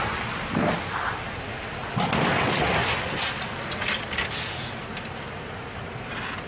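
Road traffic on a snow-covered road, with a snowplow truck and cars going by, and a cluster of short sharp knocks and clatters about two to three seconds in before it settles to a steady rumble.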